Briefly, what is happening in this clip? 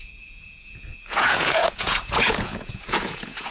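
Bare feet stepping on wet leaf litter and mud.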